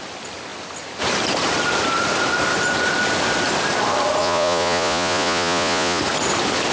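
Distant bull elk bugling: a faint high whistle held for about a second and a half, dropping into lower notes. Under it a steady hiss that comes up suddenly about a second in.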